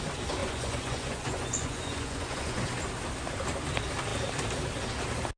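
Recorded rainstorm: a steady hiss of rain with scattered drop ticks, with footsteps on cement mixed in, cutting off abruptly near the end as playback stops.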